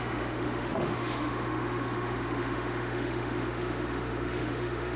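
Steady machine hum, with one sharp knock about half a second in.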